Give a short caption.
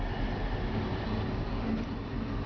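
Two Class 60 diesel locomotives running coupled as light engines, their Mirrlees diesel engines working steadily as they move away, blowing exhaust. Some clicking from the wheels on the track.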